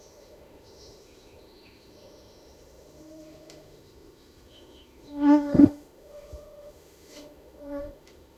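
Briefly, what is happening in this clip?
A flying insect buzzing close to the microphone.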